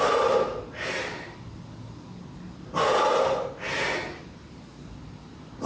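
A man breathing heavily with exertion during a bending exercise: a strong breath followed by a softer one, three times, about three seconds apart.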